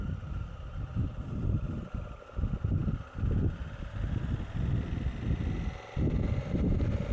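Honda Africa Twin CRF1000L's parallel-twin engine running as the motorcycle rides at low speed, its note rising a little toward the end. Gusty wind noise buffets the microphone.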